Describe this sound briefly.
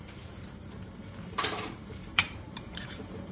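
Metal spoon stirring a thick seasoning paste in a small ceramic bowl: soft scraping broken by a few sharp clinks of spoon on bowl.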